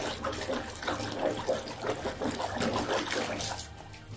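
Muddy water sloshing and splashing in a plastic tub as a hand stirs through it; about four seconds in the splashing quietens and water dribbles off a toy lifted out of the tub.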